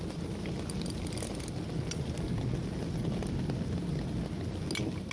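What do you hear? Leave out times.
Wrench and socket clinking against a van's rear shock-absorber mounting bolt as it is worked loose by hand: a few sharp metal clinks spread through, over a steady low background rumble.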